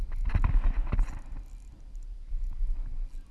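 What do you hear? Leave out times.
Wind buffeting the microphone in a heavy low rumble.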